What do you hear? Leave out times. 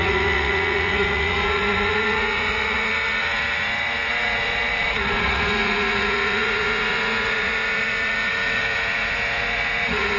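Suzuki GSX-R600 inline-four engine running at high revs, heard from an onboard camera with wind rushing on the microphone.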